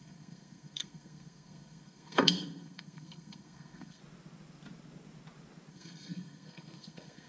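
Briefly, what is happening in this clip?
Clicks and knocks of a Datsun 280Z air flow meter and its connections being worked loose and lifted out by hand.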